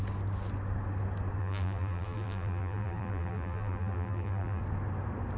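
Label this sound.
motor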